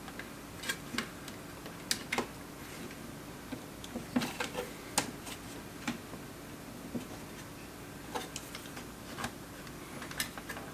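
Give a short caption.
Scattered light clicks and ticks of a car cassette player's plastic fascia and parts being worked loose by hand.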